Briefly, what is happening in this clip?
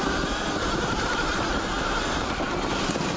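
Sur-Ron electric dirt bike riding along a leaf-covered dirt track: a steady drivetrain whine over the rumble of knobby tyres and wind on the handlebar-mounted camera.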